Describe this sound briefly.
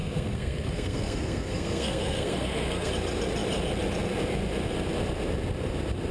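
Racing go-kart running steadily at speed around a track, heard from a camera mounted on the kart: a loud, constant engine and chassis din.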